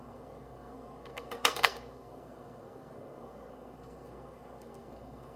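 A short burst of plastic clacks and ice clinks about one and a half seconds in, as a plastic blender cup full of ice and the piña colada mix container are handled, over a steady low room hum with a few faint ticks later.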